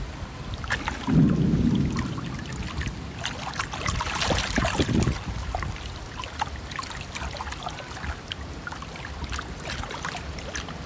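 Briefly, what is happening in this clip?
Steady low rumble of a passing container ship, with water from its wake washing and splashing in irregular surges.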